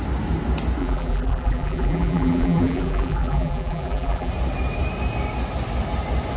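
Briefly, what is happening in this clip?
A diesel train approaching: a low, steady rumble that builds slowly louder.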